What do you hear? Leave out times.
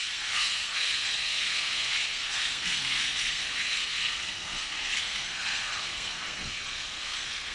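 A large flock of blue-headed parrots calling all at once.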